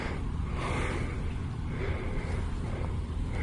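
Steady rain falling, an even hiss with a low rumble underneath.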